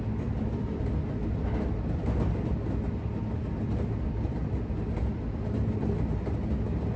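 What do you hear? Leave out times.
Kintetsu 1620 series electric train running at speed: a steady rumble of wheels on rail and running gear, with a few clicks over rail joints.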